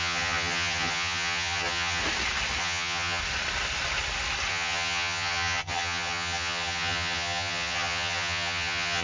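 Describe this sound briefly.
Red amaranth leaves (lal shak) sizzling steadily as they fry in oil in a karahi.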